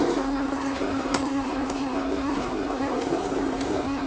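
Steady hum from an induction cooktop running under a pan, one even tone over a faint hiss, with a few faint taps and scrapes of a wooden spatula stirring thick halwa in the pan.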